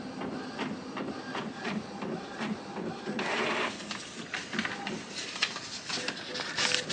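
Inkjet all-in-one printer making a copy: the print mechanism whirrs and clicks as the sheet feeds through. Paper rustles about three and a half seconds in as the printed sheet is pulled out.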